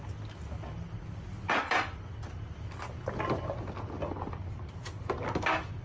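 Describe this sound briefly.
Kitchenware clattering on a countertop: four sharp knocks and clinks as a metal loaf pan and containers are handled.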